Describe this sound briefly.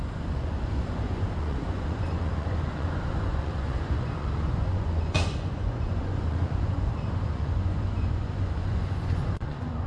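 Steady low rumble of road vehicles and 50cc moped engines, with three sharp knocks spread through it.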